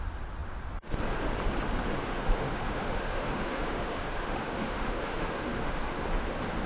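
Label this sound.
rushing water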